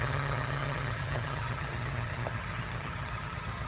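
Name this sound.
car engine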